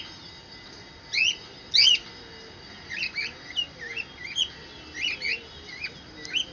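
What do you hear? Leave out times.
Cockatiel chirping and whistling.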